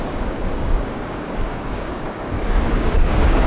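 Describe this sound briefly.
Ocean surf: waves breaking and washing up the shore.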